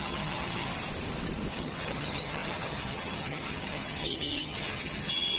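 Steady rush of rain, running floodwater and traffic on a flooded road, with two short vehicle horn toots about four and five seconds in.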